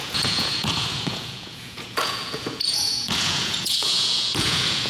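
A basketball being dribbled on a hardwood gym floor: about six sharp bounces, irregularly spaced. Short high sneaker squeaks come between them.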